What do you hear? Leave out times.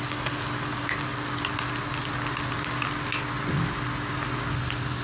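Jalebi batter deep-frying in hot oil in a cast-iron skillet.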